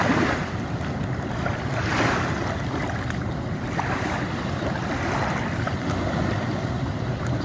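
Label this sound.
waves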